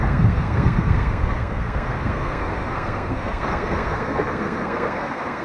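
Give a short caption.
Wind rushing over the microphone and water rushing and splashing past the hulls of a Tornado racing catamaran sailing at speed.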